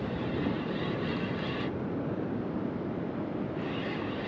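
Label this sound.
fishing reel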